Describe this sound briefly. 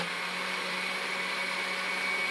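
Countertop blender running at a steady pitch, liquefying a blueberry and yogurt smoothie.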